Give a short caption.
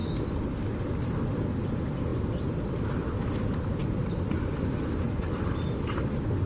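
Outdoor ambience: a steady high-pitched insect drone, with a few short bird chirps scattered through, over low background noise.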